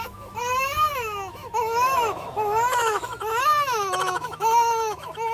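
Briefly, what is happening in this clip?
Two-month-old baby crying hard.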